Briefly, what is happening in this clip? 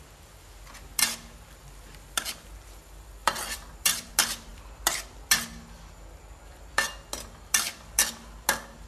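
Spatula clanking and scraping against a metal wok as beef is stir-fried.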